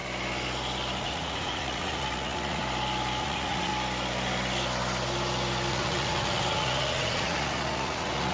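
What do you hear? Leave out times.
Kubota 4x4 tractor's diesel engine running steadily under load as it pulls a mounted plough through the soil.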